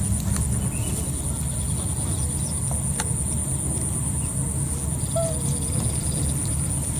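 Outdoor ambience in tall grass: a steady low rumble and a steady high-pitched drone, with a couple of faint short chirps.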